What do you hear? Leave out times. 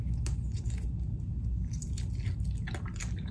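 A person biting into and chewing a chicken wing: irregular mouth clicks and chewing sounds over a steady low hum.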